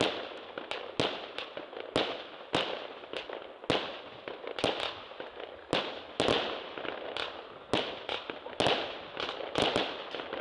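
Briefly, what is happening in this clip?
Aerial fireworks firing shot after shot.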